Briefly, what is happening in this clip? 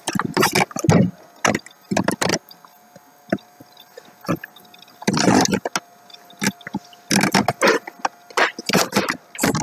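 Irregular knocks, scratches and rustling as cats clamber over the top of a quilt-draped door, mixed with close handling noise from the phone. The sounds come in uneven clusters of sharp clicks and scrapes, with a few quiet gaps.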